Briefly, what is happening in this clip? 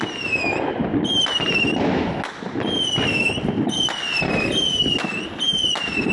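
Fireworks going off.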